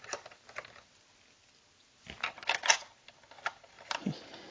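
Hard plastic Playmobil toy parts clicking and tapping as figures are fitted into the seats of the toy Porsche: a few clicks at first, a pause, then a quick cluster of clicks a little over two seconds in, followed by scattered taps and a duller knock.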